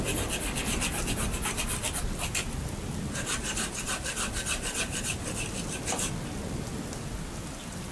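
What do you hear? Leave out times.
Hand pruning saw cutting through a bonsai's wet root mass and soil, in three spells of quick back-and-forth strokes, with rain falling throughout. This is the root ball being cut down during repotting.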